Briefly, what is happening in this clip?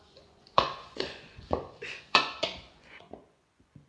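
A spoon stirring in a bowl, knocking and clacking against its sides in a run of sharp knocks.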